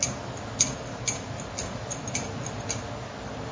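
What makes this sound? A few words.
yarn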